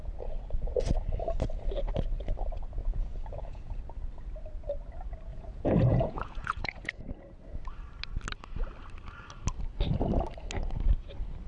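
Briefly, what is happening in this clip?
Muffled underwater sound picked up through a GoPro's waterproof housing: a steady low rumble of moving water with gurgling and scattered clicks and knocks against the housing.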